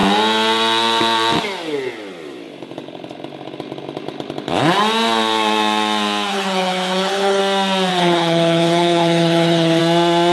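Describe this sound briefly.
Gas chainsaw cutting through a stack of pine slabs, its pitch wavering as it bogs and recovers under load.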